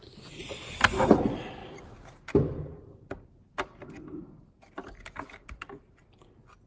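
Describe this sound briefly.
Clicks, knocks and rustling from the saw's trigger switch, its wires and the plastic housing being handled as the switch is worked loose and lifted out.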